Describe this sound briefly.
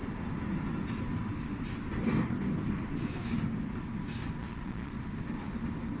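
Electric train running along the track, heard from inside the front car: steady running noise of wheels on rail with a faint steady hum and a few sharp clacks.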